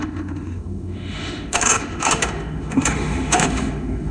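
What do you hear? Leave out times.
A bunch of metal keys on a ring being handled, giving a scattering of light, sharp clicks and clinks against each other and the countertop.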